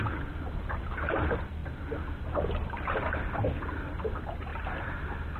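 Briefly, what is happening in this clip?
Small ripples lapping and slapping against the hull of a drifting boat.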